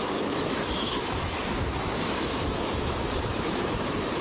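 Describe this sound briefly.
River riffle: fast water rushing and splashing over rocks, a steady, even rush throughout.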